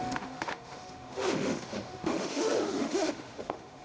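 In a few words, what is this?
zipper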